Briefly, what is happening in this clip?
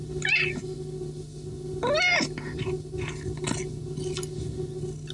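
Domestic cat yowling at another cat during an aggressive standoff. There are three short calls.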